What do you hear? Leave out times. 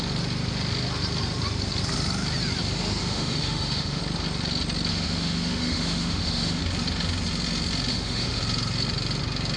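Small gasoline engine of an antique-style ride car running steadily at an even speed, heard from the driver's seat as the car drives along its track.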